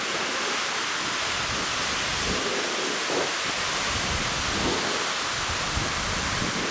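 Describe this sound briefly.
Surf breaking on a sandy beach in waves that swell and fade.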